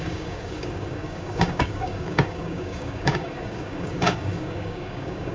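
Wooden chopsticks clicking against a frying pan while stirring a sauce: about five sharp, irregular taps over a steady background hiss.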